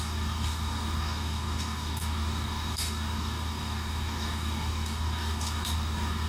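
Metal spoon clinking and scraping against a plate while scooping fried rice: scattered short clicks, the two sharpest about two and a half seconds in and near the end. A steady low hum runs underneath.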